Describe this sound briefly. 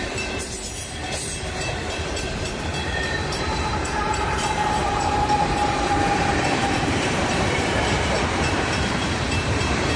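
Freight train cars (autoracks and tank cars) rolling past close by: a steady, loud rumble of steel wheels on the rails that holds without a break.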